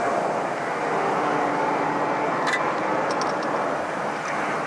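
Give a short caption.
A steady engine drone whose pitch drifts slowly, with a few faint clicks.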